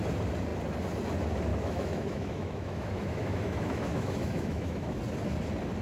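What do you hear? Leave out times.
Freight train cars rolling past at speed close by.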